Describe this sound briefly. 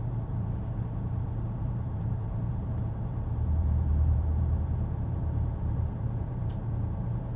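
Inside a moving city bus: a steady low engine and road drone.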